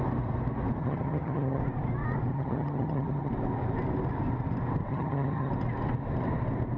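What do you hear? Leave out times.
Zierer Tivoli family coaster train rolling along its steel track, a steady rumble of the wheels heard from on board the train.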